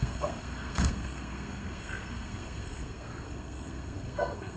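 A single sharp knock about a second in, as a tension rod topped with a board is set up against the camper's ceiling panel, with a few faint handling sounds after.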